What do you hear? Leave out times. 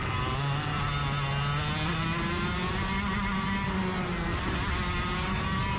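Racing go-kart engine running hard at race pace, its pitch climbing on the throttle and dropping off several times as it goes around the track.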